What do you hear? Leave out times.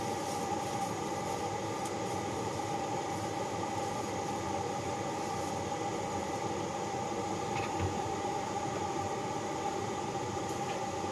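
Hand-held gas torch burning with a steady hiss while it heats a connecting-rod bearing cap for babbitting.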